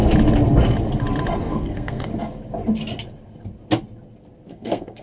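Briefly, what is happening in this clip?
Inside an Opel Kadett GSI 16V rally car, the 16-valve four-cylinder engine runs loud with its note slowly sinking.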